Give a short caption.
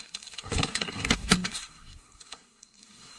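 Dry leaves, sticks and bark rustling and scraping close to the microphone in irregular bursts as a man crawls and reaches between logs, with heavy, grunting breaths of effort.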